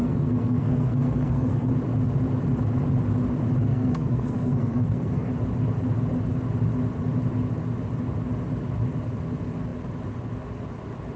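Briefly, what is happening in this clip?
Road and engine noise of a car heard from inside the cabin while driving, a steady low hum.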